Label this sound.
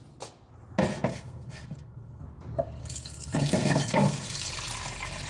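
water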